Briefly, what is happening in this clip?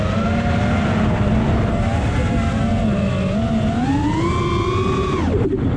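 FPV quadcopter's motors and propellers whining, the pitch rising and falling with the throttle.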